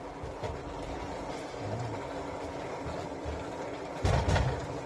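Sweet and sour sauce bubbling and sizzling in a frying pan around a whole fried pompano, a steady hiss. About four seconds in, a few sharp knocks of a spatula against the pan.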